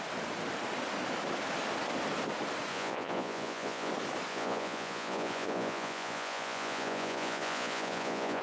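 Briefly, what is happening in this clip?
Strong, gusty wind buffeting the microphone, with the wash of choppy sea and breaking surf beneath it.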